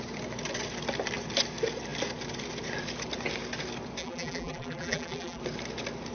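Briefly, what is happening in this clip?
Mice scrabbling inside a cardboard box: light, irregular scratches and taps of their claws on the cardboard, over a steady low hum.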